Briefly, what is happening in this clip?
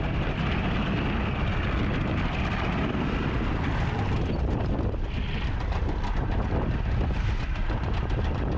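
Steady, loud rumble of a small fishing boat's outboard motor running, mixed with wind buffeting the microphone.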